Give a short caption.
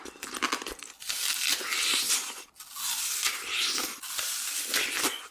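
Close-up eating of cut fruit by hand: a run of sharp wet clicks.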